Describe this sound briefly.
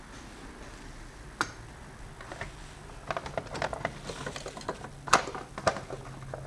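Plastic upper timing-belt cover of a Renault 1.5 dCi engine being fitted by hand: irregular clicks, taps and knocks of plastic against the engine.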